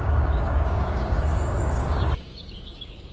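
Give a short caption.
Outdoor ambience with small birds chirping now and then.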